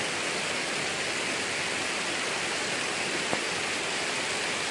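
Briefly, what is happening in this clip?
Steady rain falling on garden plants: an even hiss, with a few sharper ticks now and then.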